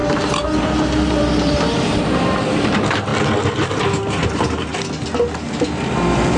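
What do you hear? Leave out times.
Doosan DX140 tracked excavator's diesel engine running steadily under load while its bucket digs and scrapes through rock, with stones clattering and knocking against the steel.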